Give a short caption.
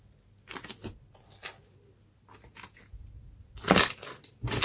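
Thick, glossy brown slime being kneaded, folded and pressed by hand, giving irregular sticky clicks, crackles and small pops.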